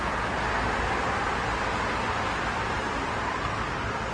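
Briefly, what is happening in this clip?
Road traffic driving past close by.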